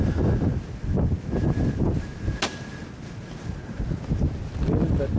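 A single rifle shot about two and a half seconds in, one sharp crack over low rumbling background noise.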